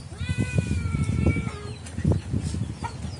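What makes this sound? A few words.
cat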